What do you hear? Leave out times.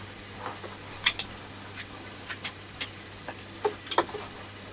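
Knife and hands working a sheet of raw pork flank on a plastic cutting board, trimming off soft fat: faint, scattered scrapes, taps and rubbing.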